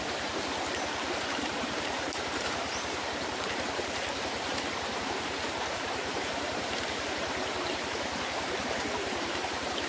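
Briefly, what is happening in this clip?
A stream running steadily, with a few sharp clicks now and then.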